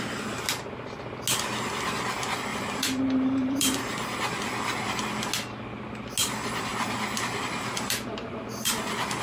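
Handheld craft torch clicking and hissing in short bursts, several times over, as it is passed quickly over wet epoxy to pop the surface micro bubbles. The sharp clicks are the loudest sounds.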